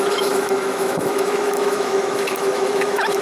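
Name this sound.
headlight housing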